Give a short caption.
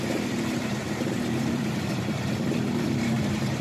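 A vehicle engine idling steadily, its low pitch wavering slightly up and down.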